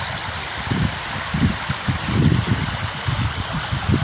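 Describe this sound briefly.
Shallow, stony River Wear running fast over the stones: a steady rushing hiss, with irregular low rumbles underneath.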